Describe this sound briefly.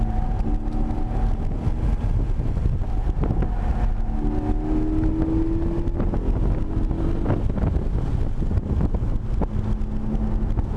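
Porsche 718 Cayman GT4's flat-six engine at speed on track, heard from inside the cabin under heavy road and wind noise. The engine note rises in pitch several times as the car accelerates.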